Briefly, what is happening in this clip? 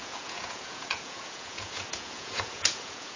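Irregular light plastic clicks and taps as a clamp multimeter's test leads are handled, their plugs pushed into and pulled from the meter's jacks.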